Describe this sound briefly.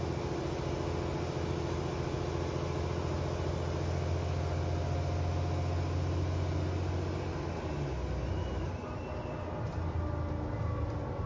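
Transbus Trident double-decker bus engine and drivetrain heard from inside the lower deck while under way: a loud, steady low drone with whining tones.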